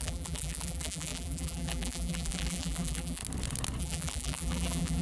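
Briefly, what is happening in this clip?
Wood campfire crackling.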